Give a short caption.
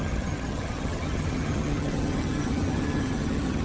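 Kubota LX2610 compact tractor's three-cylinder diesel engine running steadily while the front loader scoops and carries gravel.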